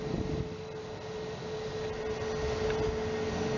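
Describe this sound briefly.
Jet engines of an AirAsia Airbus A320 taxiing, a steady whine over a low rumble.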